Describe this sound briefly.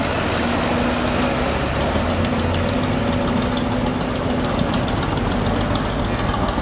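Diesel engines of large modern farm tractors running as they drive slowly past one after another: a steady low engine drone.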